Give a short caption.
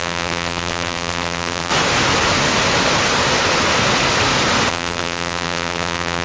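Small spring-fed waterfall, groundwater spilling through gaps in a mossy rock face in many thin streams: a steady, even rush of falling water.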